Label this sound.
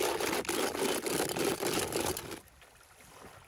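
water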